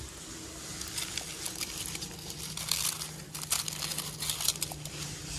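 Dry fallen leaves and pebbles crunching and rustling in irregular crackles, with a low steady engine hum in the background.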